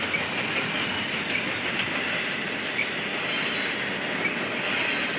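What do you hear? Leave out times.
Double-stack intermodal well cars of a freight train rolling steadily past: a continuous rumble and rattle of steel wheels on the rails, with many small irregular clicks from the wheels and couplings.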